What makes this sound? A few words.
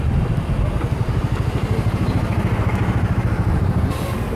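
bird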